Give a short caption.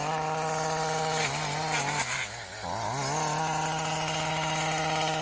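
Small petrol engine of a grass-cutting machine running steadily at high speed.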